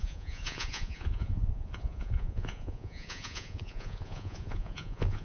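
Tree-climbing hardware clinking: carabiners and metal rigging gear jingling in short clusters of light clicks as a climber handles his rope and lanyard on the trunk, with a duller knock about four and a half seconds in.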